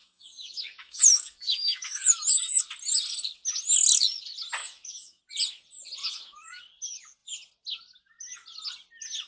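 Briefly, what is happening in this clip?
Many birds chirping and calling at once, a continuous chatter of short high calls overlapping one another. The calls grow louder.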